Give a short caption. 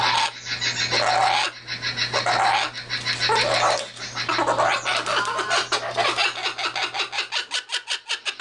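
Laughing kookaburra giving its laughing call.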